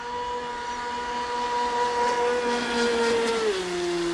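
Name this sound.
RC boat motor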